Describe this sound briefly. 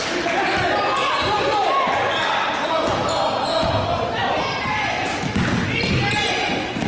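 Basketball bouncing on a hardwood gym floor, a handful of separate thuds, under voices of players and spectators calling out in an echoing gym.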